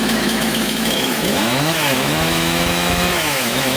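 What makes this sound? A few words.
chainsaw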